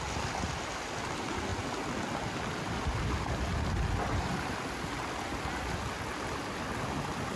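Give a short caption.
Steady outdoor street ambience: a continuous, even rushing hiss with a few faint ticks.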